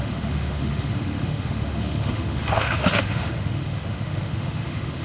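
Water splashed by swimming macaques: one short splash about three seconds in, over a steady low rumble.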